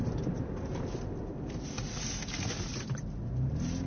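Cabin noise of a 2015 Toyota 4Runner on the move: a steady low rumble of its V6 and the road, with a short rise of hiss about two seconds in.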